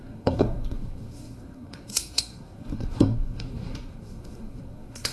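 Folding pocketknives being handled and set down on a desk mat: about five short metallic clicks and light knocks, spread out over a few seconds.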